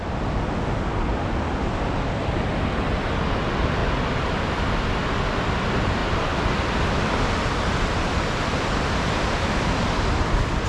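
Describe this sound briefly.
Steady road and tyre rumble of a car driving on an open road, with wind rush.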